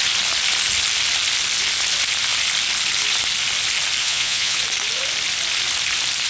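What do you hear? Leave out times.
Chuck roast searing in butter and olive oil in a cast-iron skillet.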